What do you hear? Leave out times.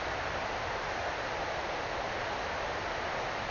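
Steady, even outdoor hiss with no distinct sounds in it.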